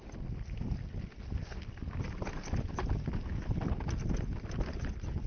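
Enduro mountain bike descending a dirt trail at speed: steady wind rumble on the microphone and tyre noise on the dirt, under a continual irregular rattle of chain and bike clicking over the bumps.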